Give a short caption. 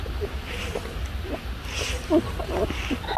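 Newborn Doberman puppies making faint short squeaks and whimpers.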